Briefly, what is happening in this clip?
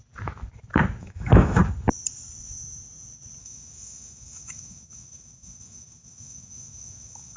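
Steady, high-pitched trill of crickets, with a few faint clicks.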